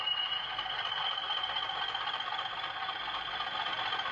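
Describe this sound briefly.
Model railway DCC sound decoder playing a Class 20 diesel locomotive's engine sound through a pair of small iPhone speakers, running steadily under power. A high turbocharger whistle sits over the engine note and rises slowly in pitch.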